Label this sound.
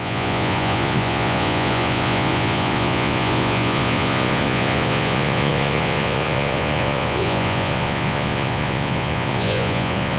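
semi truck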